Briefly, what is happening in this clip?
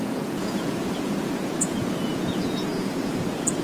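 Steady rush of river water.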